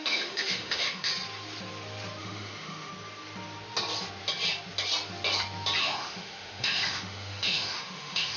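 Metal ladle scraping and knocking inside a wok in three runs of quick strokes, pushing stir-fried pork and bean sprouts out onto a plate.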